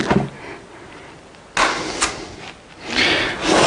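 Drywall joint compound being taken up with a putty knife onto a metal hand trowel: a sharp click a little under two seconds in, a lighter one just after, then a soft scraping of compound on metal that builds near the end.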